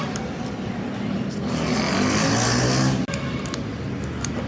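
An engine running with a steady low hum, swelling with a hiss about halfway through that cuts off suddenly, followed by a few light clicks.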